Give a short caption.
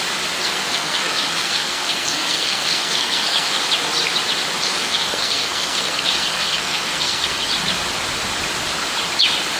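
Steady rushing hiss of running water.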